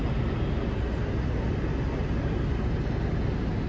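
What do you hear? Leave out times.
Helicopter in flight heard from inside its cabin: a loud, steady rumble of rotor and engine, with faint steady high tones over it.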